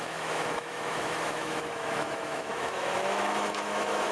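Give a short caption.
350 cubic-inch V8 MerCruiser boat engine running under way over the rush of the churning wake.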